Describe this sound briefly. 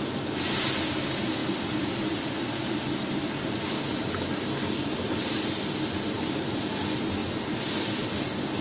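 Chicken and meat pieces sizzling steadily in a non-stick wok over a gas flame, cooking without oil and letting off steam.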